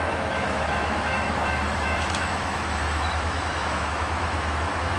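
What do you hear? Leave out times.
A train approaching in the distance, its locomotive giving a low, steady rumble.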